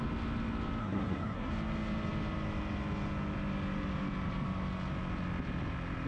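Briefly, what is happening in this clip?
Yamaha motorcycle engine running while riding at a fairly steady speed; its note holds level and steps up in pitch a few times, with wind rushing over the microphone.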